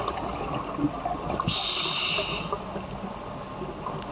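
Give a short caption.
A scuba diver breathing through a regulator, heard underwater.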